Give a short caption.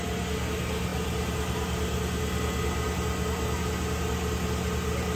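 2020 Omni Turn GT-75 gang-tool CNC turning center running through its program cycle: a steady machine hum with a thin, high whine over it.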